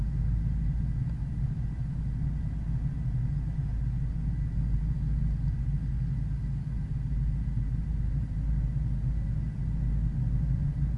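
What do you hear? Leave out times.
Steady low rumble of a car's engine and tyres on the road, heard from on board while cruising at a moderate, even pace.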